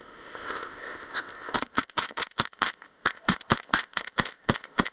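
A rapid string of sharp airsoft shots, about six or seven a second, starting a little under two seconds in and going on for over three seconds.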